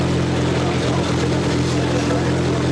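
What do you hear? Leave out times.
A Datsun rally car's engine idling steadily.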